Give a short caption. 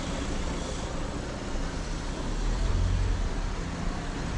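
Road traffic passing on a city street: cars' engines and tyres making a continuous rumble.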